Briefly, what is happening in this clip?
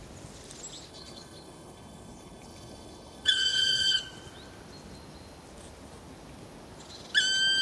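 Black woodpecker calling.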